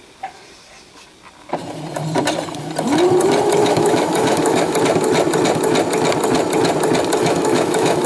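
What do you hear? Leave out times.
Electric sewing machine stitching a zigzag seam through folded fabric.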